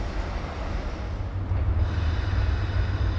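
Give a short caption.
JR 313 series electric train running past on the rails, its noise slowly fading.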